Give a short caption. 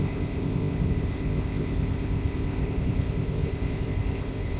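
Case IH 8230 combine harvester running steadily while cutting soybeans: a constant low engine drone with faint steady whines that come and go over it.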